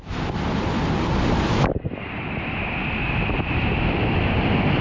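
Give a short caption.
Rushing whitewater of a river rapid heard close up from a kayak, loud and steady, with wind buffeting on the microphone. The sound breaks off and changes abruptly a few times at edits between shots.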